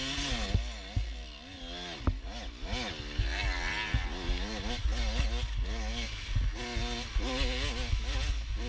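Super Mini class motocross bikes racing, engines repeatedly revving up and dropping back as the riders shift and work the throttle, over a constant low rumble.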